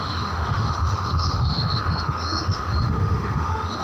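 Outdoor ambience: low, uneven rumble on the microphone under a steady high hum, with faint bird chirps in the first half.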